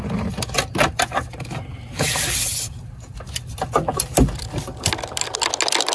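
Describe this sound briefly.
A hand ratchet with a 24 mm socket, working on an oil filter cap.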